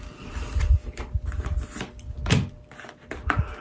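Tarot cards being handled: faint scattered clicks and soft rustles as cards are drawn and slid against each other.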